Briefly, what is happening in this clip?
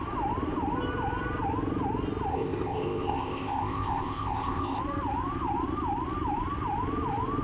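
Ambulance siren on an emergency run, sounding a fast repeating yelp.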